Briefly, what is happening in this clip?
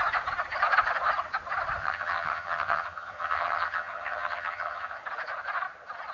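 Breeding chorus of male wood frogs (Rana sylvatica).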